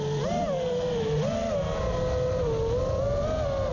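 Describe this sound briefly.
FPV quadcopter's electric motors and propellers whining as heard from the onboard camera, the pitch swooping up and down constantly with the throttle, over a low rush of wind on the microphone.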